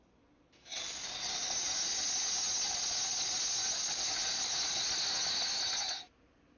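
A loud, steady hissing screech played back as a sound clip by a talking-pet app. It starts abruptly about half a second in and cuts off abruptly about five seconds later.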